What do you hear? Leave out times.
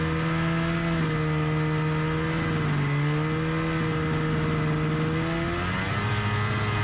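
1974 Arctic Cat Cheetah 340 snowmobile's Kawasaki 340 two-stroke engine running under way while breaking a trail through snow. The engine speed stays steady for stretches and shifts up and down several times.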